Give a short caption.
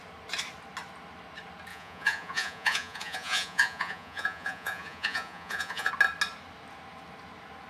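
A rice paddle knocking and scraping against a mixing bowl while cooked rice is being mixed. The clinks are sharp with a brief ring and come in clusters.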